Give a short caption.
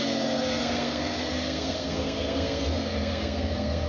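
Two Fox-body Mustang drag cars at the starting line, engines revving up and down.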